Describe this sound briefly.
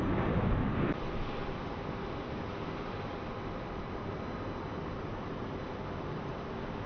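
A jet airliner's engines passing close by with a loud, deep rumble.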